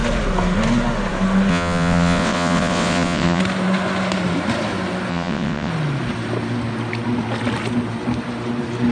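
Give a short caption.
Jet ski engine running at speed across the water, its pitch rising and falling several times as the throttle changes.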